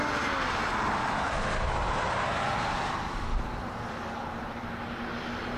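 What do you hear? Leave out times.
Jet aircraft engine noise at an airport, swelling and fading in waves.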